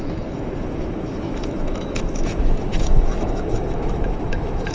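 Serrated knife scraping and clicking against a coconut shell as it is scored around its middle to crack it open, in irregular short strokes, with a sharper ringing click near the end.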